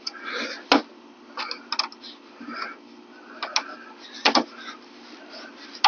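Sharp clicks and light taps of a small LED grille light and hand tool being worked into the slots of a truck grille, about half a dozen in all, the loudest about a second in and near the middle, with faint scraping between them.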